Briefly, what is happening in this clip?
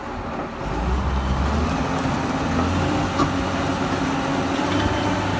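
Texoma 900T crawler rotary drill's diesel engine idling.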